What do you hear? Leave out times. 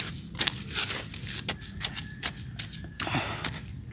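Irregular crunching and crackling of dry grass stalks and dry soil.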